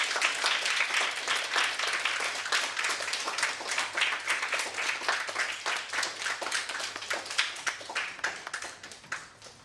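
Audience applauding: dense clapping that tapers off near the end.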